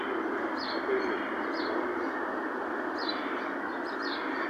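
Small birds chirping: short, high chirps about once a second over a steady background hiss.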